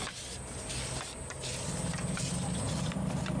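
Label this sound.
vehicle engine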